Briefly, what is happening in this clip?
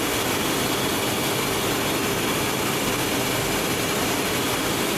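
Steady roar of jet engine and airflow noise inside the cockpit of a Tornado GR4 in fast low-level flight, with a steady hum and a few faint high whines running through it.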